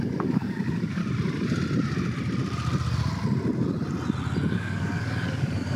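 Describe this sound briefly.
Wind buffeting the microphone: a low, uneven rumble.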